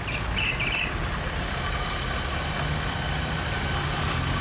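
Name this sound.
crossing bell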